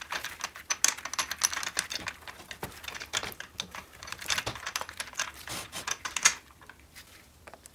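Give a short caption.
Small metal engine parts clicking and clattering as they are handled and fitted: a Riga 12 moped's crankshaft, connecting rod and piston in its aluminium crankcase.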